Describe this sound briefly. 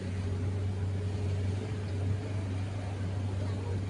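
Vehicle engine running steadily, heard from inside the cab as it drives up a hill road.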